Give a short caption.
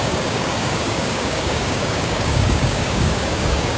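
Sherman Falls in heavy flow, water pouring down stepped rock ledges and splashing onto the rocky streambed below.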